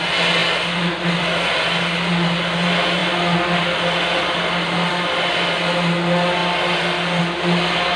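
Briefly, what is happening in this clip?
High-pressure washer running without a break: a steady motor hum under the hiss of the water jet spraying against a ship's hull.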